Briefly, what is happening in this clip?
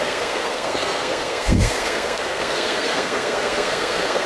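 Small rocky creek running over shallow riffles: a steady rush of flowing water.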